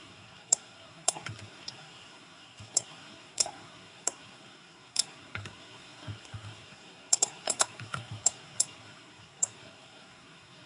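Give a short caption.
Computer mouse buttons clicking irregularly, singly and in quick pairs, with a quick flurry of clicks late on, over a faint steady hum.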